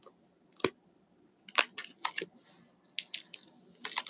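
Plastic sleeve pages of a trading-card binder crinkling and clicking as they are handled and flipped: a string of sharp crackles with soft rustling between them.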